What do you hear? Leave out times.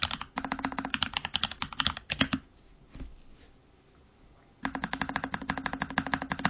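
Fast typing on a FEKER68 mechanical keyboard with Holy Panda-style Huano Iceblue switches in Gateron housings, lubed with Krytox 105, under Olivia-clone keycaps: a dense run of key clacks.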